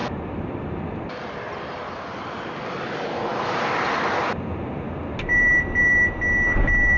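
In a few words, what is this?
truck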